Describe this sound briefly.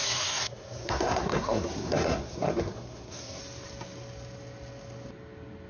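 Food frying and sizzling in a pan, a dense crackling hiss.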